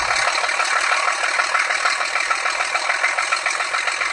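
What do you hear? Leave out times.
A DCC sound decoder in an N gauge Graham Farish Class 37 model plays a Class 37 'Slug' diesel engine running sound through its small speaker, thin and without bass.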